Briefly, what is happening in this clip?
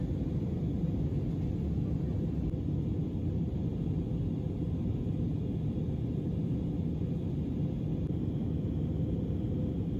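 Steady low rumble of jet engines and rushing air, heard inside the cabin of an Airbus A320-family airliner in flight.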